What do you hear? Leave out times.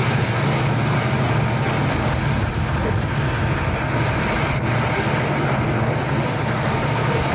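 Loaded coal train passing close by: a steady low drone of diesel locomotive engines under the continuous rumble of hopper cars rolling on the rails.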